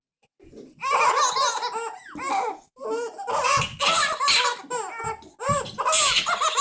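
Infant twins laughing in repeated bouts, starting about half a second in, with short breaks between them.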